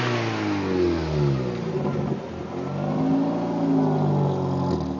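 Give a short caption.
Volkswagen Golf with aftermarket headers accelerating hard.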